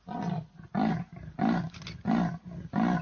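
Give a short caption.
Leopard's sawing call.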